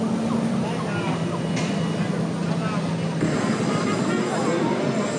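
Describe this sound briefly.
People chatting over a low hum.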